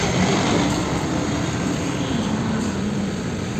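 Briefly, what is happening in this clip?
Steady engine-like vehicle rumble with hiss and a faint low hum.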